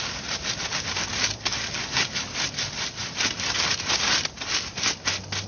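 Tin foil crinkling and rustling as it is handled and oiled, a dense run of irregular small crackles.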